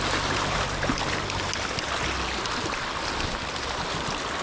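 Sea water washing against shore rocks, with wind on the microphone, and a low steady hum in the first two seconds.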